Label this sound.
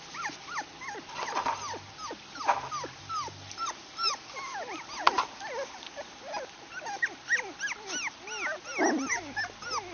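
puppy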